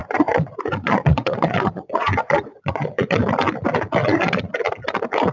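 Irregular crackling and scraping interference noise coming through a participant's open microphone on the video call. It runs continuously without clear speech.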